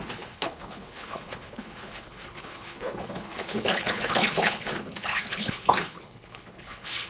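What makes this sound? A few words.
sink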